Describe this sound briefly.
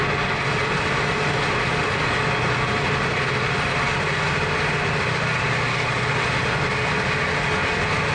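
Florida East Coast freight locomotives' diesel engines running steadily while rolling alongside, heard from inside a moving car pacing them, with the car's road and wind noise mixed in.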